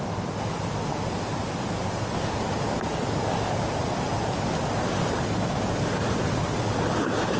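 Wind rushing steadily over the microphone, growing slightly louder, with a single sharp click a little before the middle.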